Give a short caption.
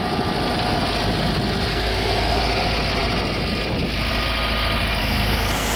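A 1960 Volkswagen Beetle's air-cooled flat-four engine running as the car rolls and settles to idle.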